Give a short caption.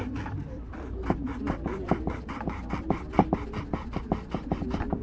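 A thin metal blade scraping and scoring a sheet of painted tin in quick, short, irregular strokes.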